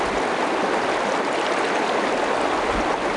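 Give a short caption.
Shallow creek running over rocks: a steady rush of water.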